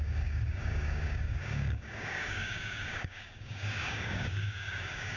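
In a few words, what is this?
wind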